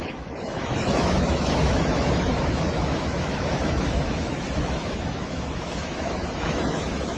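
A steel ship-to-shore container crane collapsing: a loud rushing rumble that swells about half a second in and slowly dies away, mixed with wind buffeting the phone's microphone.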